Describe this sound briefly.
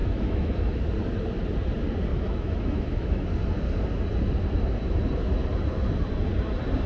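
Steady low rumble in a deep underground metro station, with a thin high whine held throughout.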